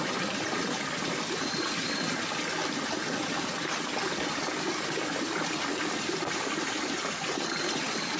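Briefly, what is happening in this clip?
Steady outdoor background hiss.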